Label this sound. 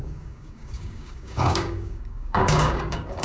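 pliers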